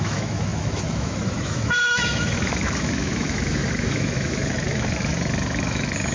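Steady rumble of motor vehicle traffic, with one brief high-pitched toot about one and a half seconds in.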